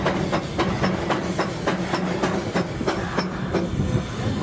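Darjeeling Himalayan Railway B-class steam locomotive working slowly, heard from beside its chimney: a steady exhaust beat of about four chuffs a second that stops near the end.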